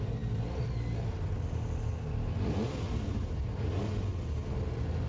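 Supercharged 2016 Yamaha YXZ1000R side-by-side's three-cylinder engine running at trail speed, heard from inside the cab; the revs rise and fall a little a few times around the middle.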